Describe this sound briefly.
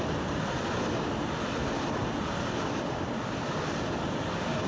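Two coupled ICE T high-speed electric multiple units (DB class 415) passing at speed.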